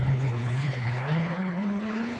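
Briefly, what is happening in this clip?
Rally cars at racing speed, engines revving hard and dropping through gear changes as they pass one after another. The sound changes abruptly several times as one car gives way to the next.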